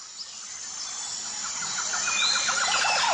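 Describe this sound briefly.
Outdoor ambience with scattered bird chirps over a steady hiss.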